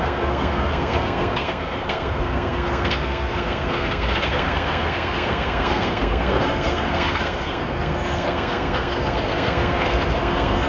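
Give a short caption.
A train rolling past, its railcars running by steadily with repeated clicks of wheels on the rails and a steady low hum.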